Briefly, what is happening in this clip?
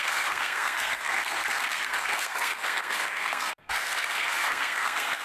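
Audience applauding.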